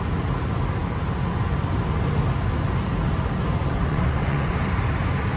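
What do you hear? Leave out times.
Interior noise of a 2001 Nissan Maxima GLE cruising at freeway speed.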